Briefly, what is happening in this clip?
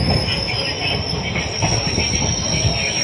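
Passenger coach of an express train running over the rails, heard from its open doorway: irregular wheel clicks over rail joints under a steady rumble.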